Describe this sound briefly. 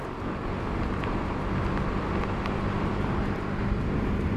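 BMW G310GS single-cylinder engine running at a steady cruise, its note holding one pitch, under a constant rush of riding noise from travelling at speed.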